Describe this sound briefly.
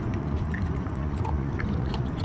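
A raccoon crunching and chewing dry kibble from a metal bowl close by, a steady stream of small irregular clicks and crunches over a steady low hum.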